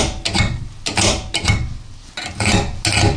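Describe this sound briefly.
Hand file scraping across the edge of a steel hammer head held in a vise.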